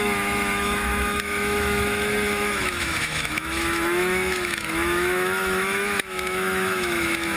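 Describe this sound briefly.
1974 Rupp Nitro 340 snowmobile's two-stroke engine running at high revs under racing throttle. Its pitch dips and climbs back several times as the throttle is eased and reopened.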